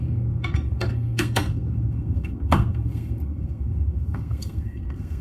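A few sharp metallic clicks and taps, the loudest a little under three seconds in, as a wrench is worked on the drain bolt at the bottom of a BMW K1200RS final drive housing. A faint steady low hum runs underneath.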